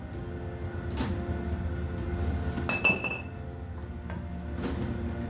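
Dishes and utensils being handled: a sharp knock about a second in, then a quick run of clinks a little after three seconds, one of them ringing. Another knock follows about four and a half seconds in, over a steady low background hum.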